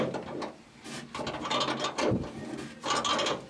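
Nut being snugged down with a wrench onto a threaded rod through a lock washer and flat washer: a few short, irregular metal clicks and rasps.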